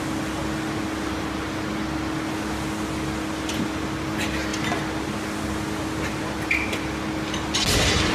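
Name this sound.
barbell drop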